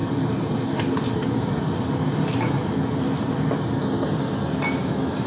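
Steady low rushing of a lit gas hob burner heating an empty wok, with a few faint light clinks of kitchenware.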